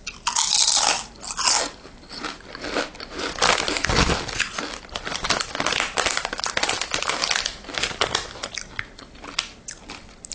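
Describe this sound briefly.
Panera Bread crunchy potato chips bitten and chewed close to the microphone. There are two rounds.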